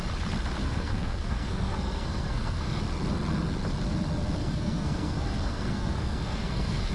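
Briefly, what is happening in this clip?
Wind rushing over a GoPro action camera's microphone as a mountain bike rolls down a dirt forest track, a steady low rumble of wind and tyres on the rough ground.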